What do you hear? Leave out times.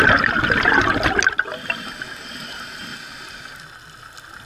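A scuba diver's regulator exhaling underwater.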